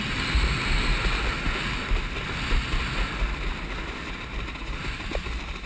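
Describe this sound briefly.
A jet ski engine hums low and rises briefly in pitch as it takes up the tow, under a steady rush of water and splashing along the towed board and wind on the microphone.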